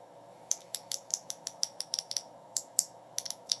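A quick, irregular run of about twenty light, sharp clicks and taps, beginning just under a second in, over a faint steady background hum.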